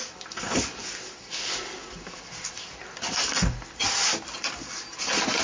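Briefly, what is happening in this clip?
Fingers handling a small hearing aid while its battery is changed.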